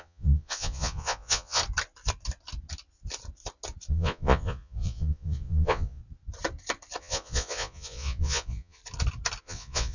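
A deck of tarot cards being shuffled by hand: quick runs of crisp card clicks and flicks, broken by brief pauses every few seconds.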